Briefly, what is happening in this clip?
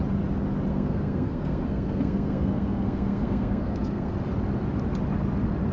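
Cabin running noise of a Hokuriku Shinkansen train at speed.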